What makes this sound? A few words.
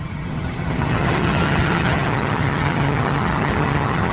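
vehicle horn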